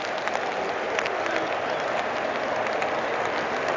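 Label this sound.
rain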